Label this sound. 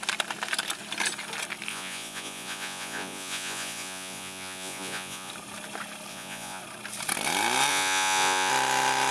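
fire pump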